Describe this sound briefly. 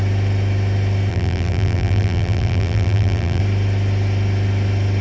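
Vauxhall Vivaro van's diesel engine held steady at about 3,000 rpm, heard from inside the cab as an even drone.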